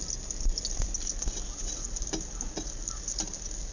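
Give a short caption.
Pakoras sizzling as they deep-fry in hot oil in an iron kadhai, a steady high hiss. A few sharp clicks stand out over it.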